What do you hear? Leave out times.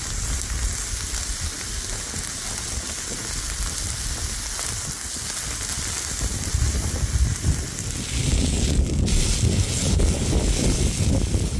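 A large beef roast sizzling on a hot metal grill grate over embers, fat spitting.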